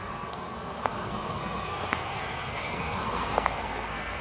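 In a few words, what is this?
storm drain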